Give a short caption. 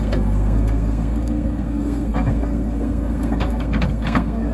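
JCB 3DX backhoe loader's diesel engine running steadily under hydraulic work as the bucket dumps, swings back and digs. Scattered knocks of rock and the steel bucket break through.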